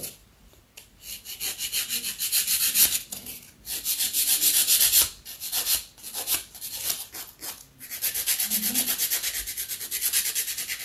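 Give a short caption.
Hand nail file scraping back and forth over a sculpted gel nail to refine its shape.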